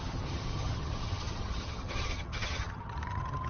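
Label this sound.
spray can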